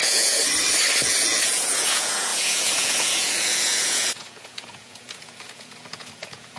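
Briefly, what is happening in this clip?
Vacuum cleaner sucking through a hose nozzle held against a Dyson handheld's cyclone.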